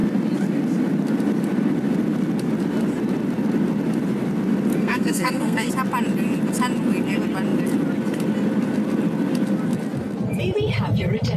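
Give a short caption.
Steady, loud, low cabin noise of a Boeing 737-8 MAX airliner, the engine and airflow noise heard from a passenger seat, with a faint steady hum. Voices break in briefly a few times.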